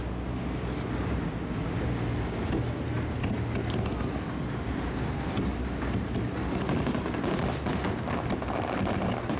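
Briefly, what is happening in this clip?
Fireworks display going off in quick succession: a dense, continuous barrage of bursts and crackles with no breaks.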